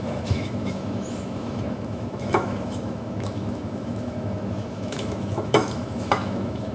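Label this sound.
plate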